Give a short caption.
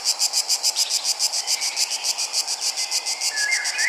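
A steady, high-pitched, rapidly pulsing trill of insects such as crickets.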